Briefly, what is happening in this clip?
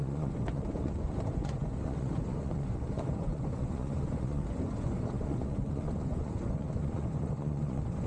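A motor vehicle running steadily, a constant low engine drone with no change in pace.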